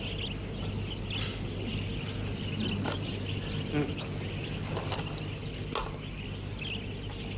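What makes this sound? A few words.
coins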